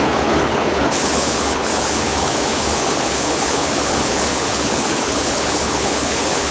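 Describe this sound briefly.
Paint booth ventilation running as a steady rushing noise with a faint hum.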